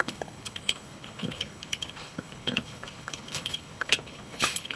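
Irregular small metallic clicks and taps from a steel binder clip being clamped onto a battery terminal and its wire handles moved and folded, with a few louder clicks near the end.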